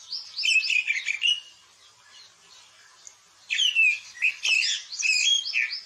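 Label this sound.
flycatcher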